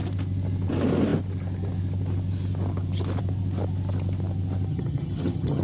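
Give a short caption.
A vehicle engine idling with a steady low hum, while a Clam Nanook flip-up shelter's sled and gear are scraped and knocked about as they are loaded into the truck.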